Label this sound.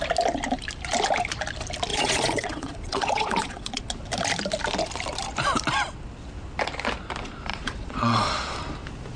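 pouring liquid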